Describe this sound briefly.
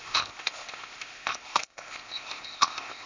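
Handling noise from a handheld camera: irregular sharp clicks and taps as it is moved, broken by two brief dropouts to silence where the recording is cut.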